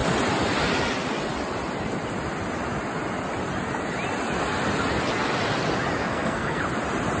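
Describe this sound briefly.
Sea surf breaking and washing onto the shore, a steady rushing of waves.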